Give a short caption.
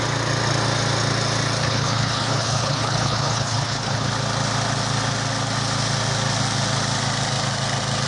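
Small petrol engine of a walk-behind rotary mower running steadily under load as it cuts through long rough grass.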